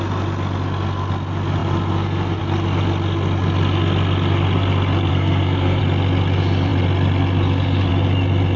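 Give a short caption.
Swaraj 855 FE tractor's three-cylinder diesel engine running steadily as the tractor works a flooded, muddy paddy field.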